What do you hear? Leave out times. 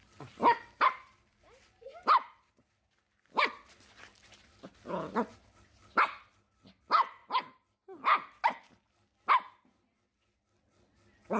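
Puppy barking over and over in short, sharp single barks at irregular intervals.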